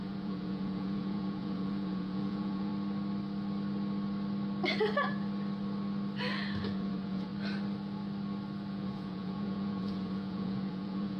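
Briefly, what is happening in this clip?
Steady electrical hum, a few even tones held without change.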